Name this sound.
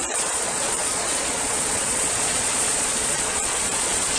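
rain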